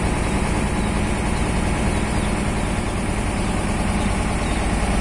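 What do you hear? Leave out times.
Mercedes-Benz truck's diesel engine running at a raised idle while it warms up, heard from inside the cab.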